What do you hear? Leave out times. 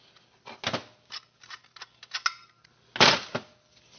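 Clutch plates of a 4R70W automatic transmission's clutch pack clinking against each other and the drum as the pack is pulled out of the drum. There are several separate sharp metallic clinks.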